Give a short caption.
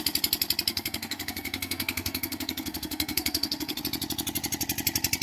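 An engine running steadily.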